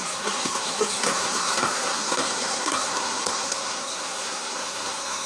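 Bachmann G-scale Percy model train running on its track: a steady electric-motor whir with the wheels of the engine and its trucks clicking over the rail joints. The clicks come thickest and loudest from about a half to four seconds in.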